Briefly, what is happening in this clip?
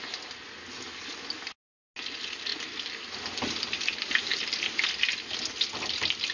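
Breaded artichoke hearts deep-frying in a small saucepan of hot seed oil, sizzling steadily.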